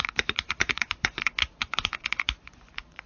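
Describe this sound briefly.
Typing on a modded Tester84 mechanical keyboard with Panda Fish frankenswitches (Outemu Red Panda stems in Akko Starfish housings, dual-stage springs) and HexGears Soda doubleshot keycaps, the case treated with tape and PE foam. A few scattered key presses come first.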